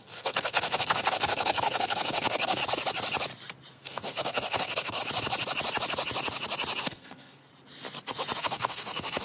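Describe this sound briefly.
Rapid, fine scraping in several long runs, broken by a few short pauses.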